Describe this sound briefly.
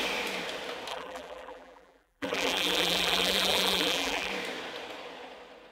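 Ninja BL642 Auto-iQ blender crushing ice in its pitcher on the automatic frozen-drinks program, which runs the motor in pulses.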